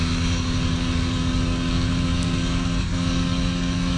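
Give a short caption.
80cc two-stroke racing kart engine running at high revs, heard from on board the kart.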